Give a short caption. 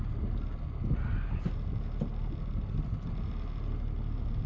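Small fishing boat's outboard motor running steadily at trolling speed, a low drone.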